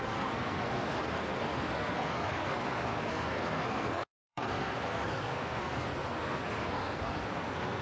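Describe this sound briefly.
Steady rain falling on the leaves of a dense tree canopy, a constant hiss of many drops.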